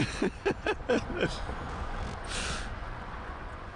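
Steady low rumble of road traffic with one short hiss about two and a half seconds in, like a truck's air brake. A quick run of short voice sounds, like laughter, comes in the first second and a half.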